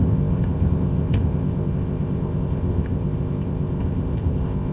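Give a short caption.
Steady low hum of a Yamagata Shinkansen train standing at a station, its onboard equipment running while it waits, heard inside the passenger car. A few faint ticks sound here and there over the hum.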